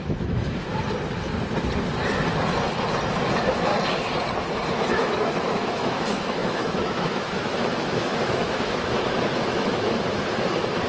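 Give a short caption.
Steam train hauled by W class locomotive W934 passing close by, its carriages rolling past on the narrow-gauge line.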